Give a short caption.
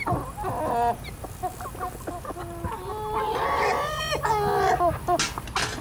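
A small flock of hens clucking and calling over one another.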